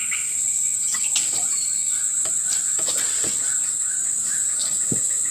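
Swamp ambience: a steady high insect drone with faint, scattered bird chirps and a few soft knocks.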